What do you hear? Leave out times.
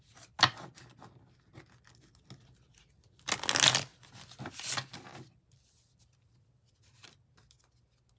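A deck of oracle cards shuffled by hand in several short bursts, with quiet pauses between them.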